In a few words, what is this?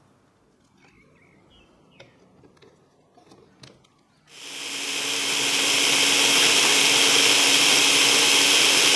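food chopper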